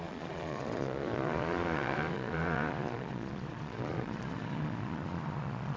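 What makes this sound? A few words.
vehicle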